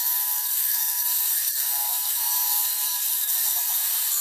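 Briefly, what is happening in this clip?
Handheld electric car polisher with a foam pad running on a car's paint: a steady high whine over a rubbing hiss.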